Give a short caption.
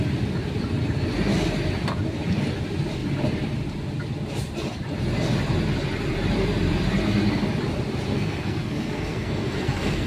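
Steady low rumble of a truck's diesel engine and road noise heard from inside the cab as it drives slowly.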